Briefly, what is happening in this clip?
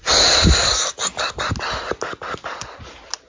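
Handling noise on a phone's microphone: scattered small clicks and rubbing.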